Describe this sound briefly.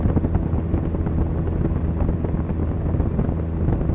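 Cessna 172's piston engine and propeller droning steadily in flight, heard from inside the cabin, with wind noise over the airframe.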